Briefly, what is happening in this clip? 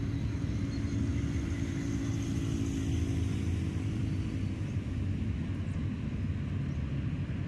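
A distant engine running with a steady low rumble and hum.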